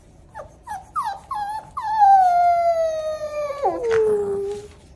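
Seven-week-old boxer puppy giving a few short whimpering yips, then one long howl that slides down in pitch and drops lower near the end.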